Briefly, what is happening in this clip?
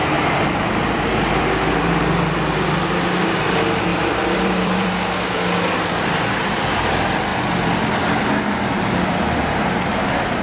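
Diesel buses and a coach running in the street, their engines idling and pulling away, with the engine note rising and falling.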